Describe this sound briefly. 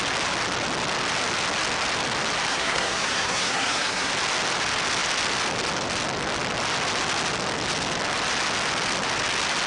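Loud, steady rush of wind over a motorcycle-mounted camera's microphone at road speed, mixed with the motorcycle's engine and road noise.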